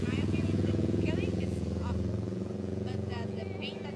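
A motor vehicle's engine running low and steady on the street close by, swelling and then slowly fading as it passes.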